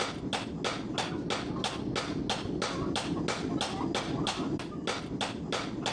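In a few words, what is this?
hammer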